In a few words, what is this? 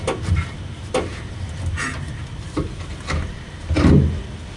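ratchet wrench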